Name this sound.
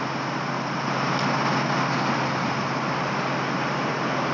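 golf shot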